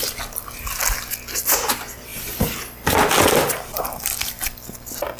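A person biting into a folded slice of layered pizza and chewing it. There is a bite right at the start and a cluster of crackling, crunching chews about three seconds in.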